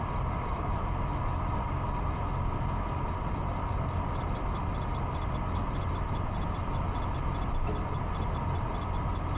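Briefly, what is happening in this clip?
Steady hiss and low hum from a trail camera's microphone.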